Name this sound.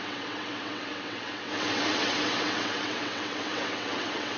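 lathe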